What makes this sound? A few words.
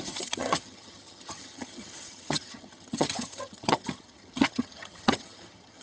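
digging tool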